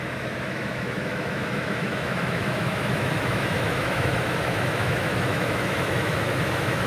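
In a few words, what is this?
truck engine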